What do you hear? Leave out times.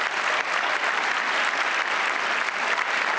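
A large audience applauding.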